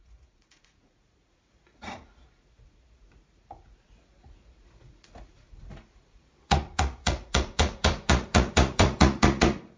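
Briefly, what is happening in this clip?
A small hammer tapping pins through a wooden deck plate into the bulkheads of a model ship hull.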